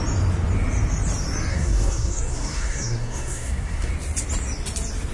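Small birds chirping repeatedly, high-pitched, over a steady low background rumble, with a few faint clicks near the end.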